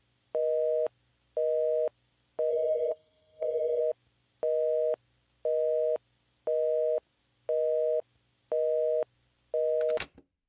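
North American telephone busy signal: a loud two-tone beep repeating about once a second, eleven times, then a click as it cuts off.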